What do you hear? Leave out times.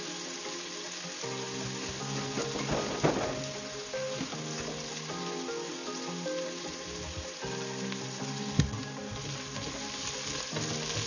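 Chopped onion hitting hot vegetable oil in a stainless steel pot, sizzling loudly at once.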